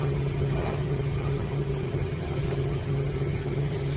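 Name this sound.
grill tongs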